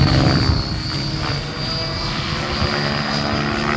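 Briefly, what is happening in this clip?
Radio-controlled model airplane's motor running in flight, with a steady high whine.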